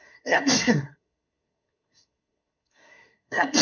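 A person sneezing twice, each sneeze preceded by a short, faint intake of breath: the first about half a second in, the second near the end.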